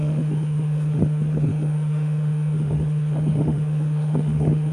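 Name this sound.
electrical hum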